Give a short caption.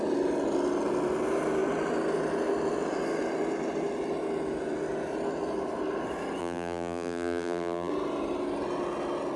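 Electric motor and gears of radio-controlled scale crawler trucks whining as they climb a dirt slope, the pitch rising and falling a few times with the throttle.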